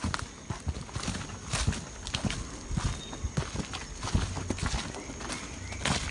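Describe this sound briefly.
Footsteps of people walking on a dirt forest trail strewn with dry leaves: an irregular run of crunches and light clicks.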